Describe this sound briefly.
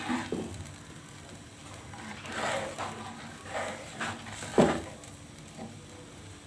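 A metal spatula scrapes and stirs around a metal wok as a blended chili spice paste fries in oil. The strokes come in uneven runs with short pauses between them, over a soft sizzle.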